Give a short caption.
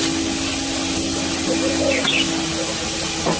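Hot forged steel blade hissing and sizzling as it is quenched in the trough, with loud bursts of hiss.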